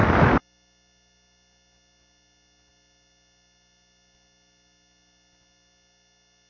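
Wind rushing over the microphone, cut off abruptly less than half a second in. Then near silence with only a faint steady hum.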